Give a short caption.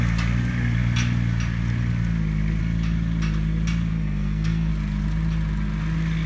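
Diesel engine of a sugarcane harvester running steadily.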